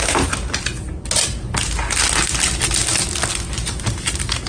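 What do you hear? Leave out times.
Clear plastic sleeves crinkling and rustling as they are handled and sorted, with scattered light taps and one sharper click.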